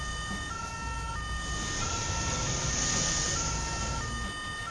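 Fire engine two-tone siren, switching back and forth between a higher and a lower pitch about every 0.7 s, over a low vehicle rumble. A hiss rises and fades around the middle.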